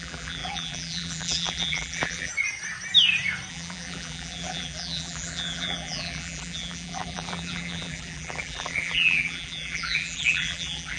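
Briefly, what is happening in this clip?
Dawn chorus: many small birds chirping and calling in quick, overlapping short notes, over a faint steady low hum.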